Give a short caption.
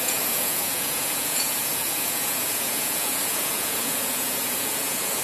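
TIG welding arc burning steadily on 316 stainless steel pipe: a continuous, even hiss with no breaks.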